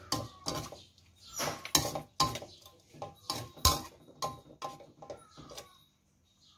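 Metal ladle clanking and scraping against a wok as food is stirred and tossed: a quick, irregular run of ringing metal strikes that stops about five and a half seconds in.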